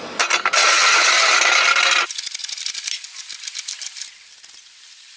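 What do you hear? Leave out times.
Clicks and metallic clinks of tools being handled: the latches of a plastic tool case and loose lug nuts.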